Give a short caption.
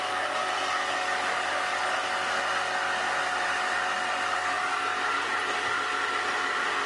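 Boat motor running steadily, heard from on board: a continuous drone with several steady tones that shift slightly in pitch a few times.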